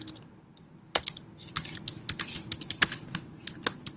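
Typing on a computer keyboard: a quick run of key clicks, a pause of under a second, then steady typing again.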